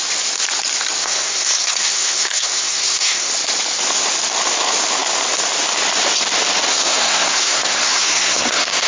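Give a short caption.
Wood campfire burning, crackling with sharp, irregular pops over a steady hiss.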